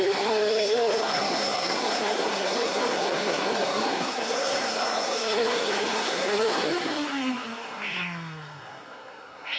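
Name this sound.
vacuum cleaner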